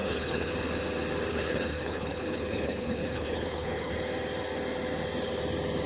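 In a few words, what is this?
crane engine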